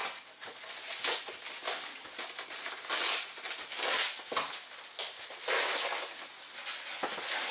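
Unpacking noise: packing tape slit with a small wine-opener blade, then a polystyrene foam packing insert and the plastic-wrapped lid pulled free, giving an irregular run of scraping, rubbing and crinkling that grows louder about two and a half seconds in.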